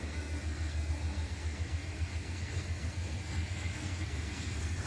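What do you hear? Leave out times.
Freight train rolling past close by: a steady low rumble from the mid-train AC44C6M diesel locomotive that has just passed, mixed with the wheels of covered hoppers and tank cars on the rails.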